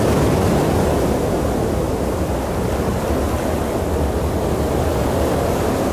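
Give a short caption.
Rough open sea and wind.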